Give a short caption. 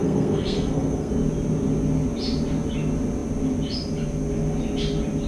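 A small garden bird chirping.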